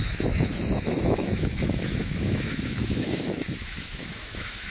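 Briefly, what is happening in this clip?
Wind rushing over the phone's microphone, mixed with skis sliding over packed snow, as the skiers move down the slope.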